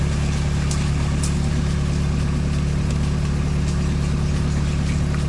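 An all-terrain vehicle's engine idling steadily, heard from inside its cab while the vehicle stands still.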